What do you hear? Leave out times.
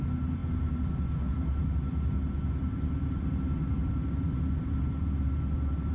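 Boeing 777-200ER engine and airframe rumble heard from inside the cabin.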